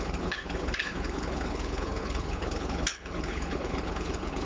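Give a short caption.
Vintage Model R tractor's engine idling steadily.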